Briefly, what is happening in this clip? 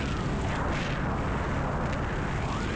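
Loud, steady rush of wind and helicopter noise at the helicopter's open door, buffeting the camera microphone.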